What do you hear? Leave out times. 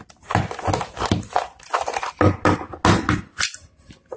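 Small precision screwdriver turning out the screws on the underside of a plastic Microsoft 1113 computer mouse: a busy run of small clicks and scrapes from the bit and the plastic being handled.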